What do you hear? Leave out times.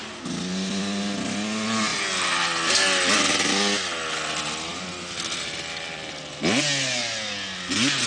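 Honda CR125 two-stroke dirt bike revving hard through the gears, its pitch climbing and dropping again and again.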